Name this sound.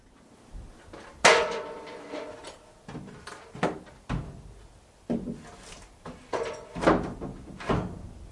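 wood knocking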